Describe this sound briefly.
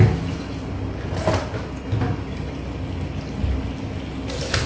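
Tap water running into a stainless steel sink over a pile of banana leaves while hands rinse and rub them.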